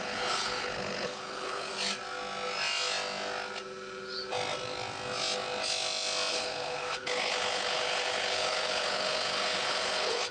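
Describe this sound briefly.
Electric bench polishing motor running with a steady hum while a small steel vise part is pressed against its spinning polishing wheel, giving a hissing rub on top.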